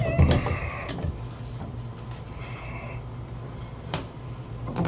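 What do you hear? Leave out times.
Tongue-and-groove (Channel Lock) pliers clicking and clinking as they are handled and set on a towel-wrapped bathtub spout. Scattered sharp clicks and knocks.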